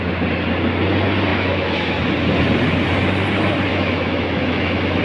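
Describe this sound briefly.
Steady running of a Unimat split-head track tamping machine's diesel engine: a low hum under a constant wide rumble.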